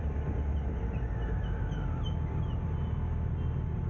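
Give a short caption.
Triumph Street Triple RS three-cylinder engine under way in city traffic.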